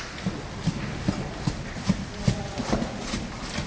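Hoofbeats of a ridden Friesian horse trotting on arena sand: a run of soft, dull thuds.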